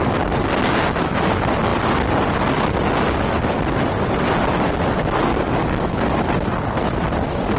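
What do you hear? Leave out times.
Strong gusty wind rushing and buffeting the microphone in a steady loud roar of noise: inflow wind blowing dust and rain across the road toward a large wedge tornado.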